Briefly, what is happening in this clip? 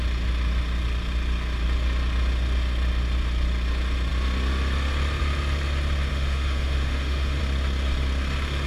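Adly Hurricane 320 quad's engine running under way.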